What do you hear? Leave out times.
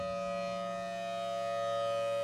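Federal Signal Thunderbolt 1000AT rotating outdoor warning siren sounding a steady alert tone: a two-note chord from its 5/6 port ratio, loud, swelling and fading as the horn turns.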